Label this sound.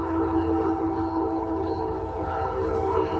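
train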